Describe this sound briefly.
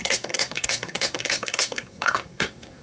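A quick run of clicks and crinkling from makeup being handled.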